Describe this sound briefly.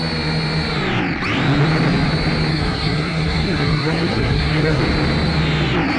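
Motor and propeller of a radio-controlled model aircraft, heard right next to the on-board camera.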